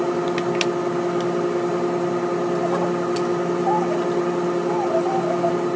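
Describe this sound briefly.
A steady hum with several fixed pitches, like an appliance or electrical hum in a small room, with a few faint clicks and taps of makeup items being handled.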